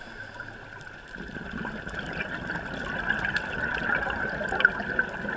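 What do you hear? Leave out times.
Scuba diver breathing through a regulator underwater: a short hiss on each inhalation.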